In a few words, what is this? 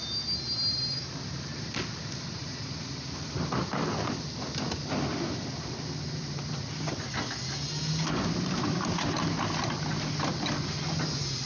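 garbage truck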